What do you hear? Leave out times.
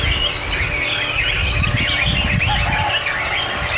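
Outdoor ambience of many small birds chirping and calling at once over a low rumble.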